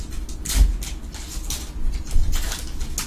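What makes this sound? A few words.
foil wrapper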